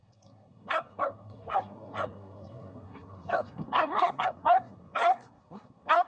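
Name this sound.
dog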